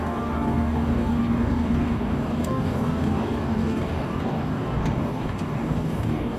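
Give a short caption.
Scania truck's engine running steadily under way, with road noise, heard from inside the cab. A few short sharp clicks from the cab.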